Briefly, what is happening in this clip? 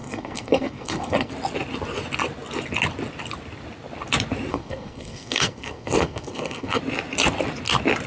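Chewing of rice and chicken leg eaten by hand, with many short, sharp crunches and smacks throughout.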